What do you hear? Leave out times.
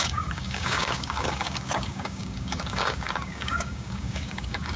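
Cloth towel rubbing and scuffing around a window's seals and frame as it is wiped dry, in irregular strokes with a few sharper ones, over a low steady hum.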